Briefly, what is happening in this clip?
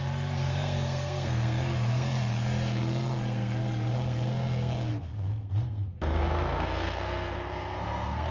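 Competition pulling tractor engine running hard at high revs under load while dragging a weight-transfer sled.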